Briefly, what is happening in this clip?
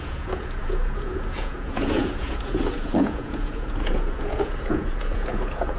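A leather handbag being handled and opened: its strap pulled from the buckle and the flap lifted.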